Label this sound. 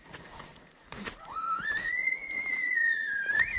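elk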